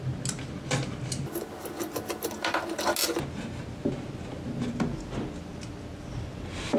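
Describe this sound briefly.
Hand screwdriver turning out the screws of rusted visor clips: scattered small metallic clicks and scrapes.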